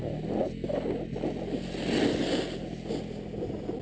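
Snowboard sliding over groomed snow, with wind rushing over the camera microphone; a brighter scraping hiss from the board's edge swells around the middle.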